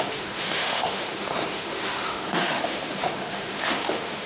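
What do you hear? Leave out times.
Spoon stirring and mashing a wet minced pork and egg mixture in a stainless steel bowl: irregular wet squelches with clicks and scrapes of the spoon against the metal.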